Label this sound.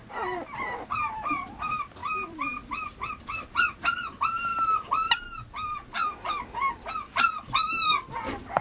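puppy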